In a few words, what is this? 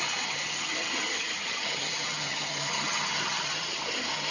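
model train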